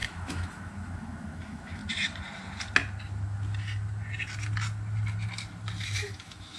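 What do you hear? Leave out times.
Light clicks, taps and scrapes of a speaker crossover circuit board and its components being handled on a glass tabletop.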